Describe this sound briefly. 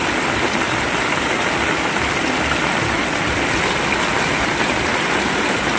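Heavy rain falling steadily, with runoff pouring in streams off the edge of a corrugated sheet roof.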